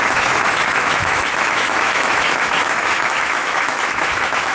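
Audience applauding steadily, a dense patter of many hands clapping in a large hall, at the close of a speech.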